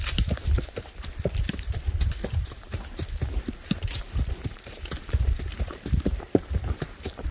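Footsteps walking over dry fallen leaves on a forest floor: low thuds at a steady walking pace, with crackling and rustling of leaves and twigs underfoot.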